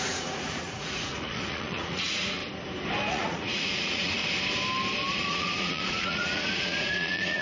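Mazak Integrex i-100 Bartac-S mill-turn CNC machine running during end-face turning: steady machining noise with a whine that climbs in pitch over a few seconds and turns down near the end.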